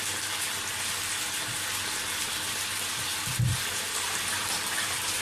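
Pork belly sizzling in soy sauce and vinegar in a frying pan, a steady crackling hiss. A single dull thump comes about three and a half seconds in.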